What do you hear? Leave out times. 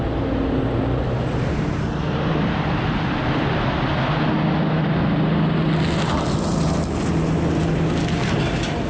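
Compact track loader's diesel engine running under load while its hydraulic disc mulcher shreds brush and small trees, with cracking and splintering of wood being chewed into mulch.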